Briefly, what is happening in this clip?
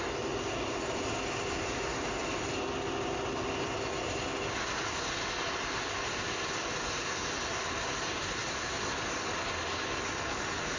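Steady hiss and running noise of a train ride behind the narrow-gauge steam locomotive ÖBB 298.52, with escaping steam prominent.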